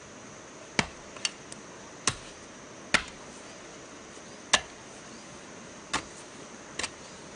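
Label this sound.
chopping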